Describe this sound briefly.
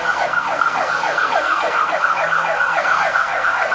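Several fire-vehicle sirens sounding at once, loud.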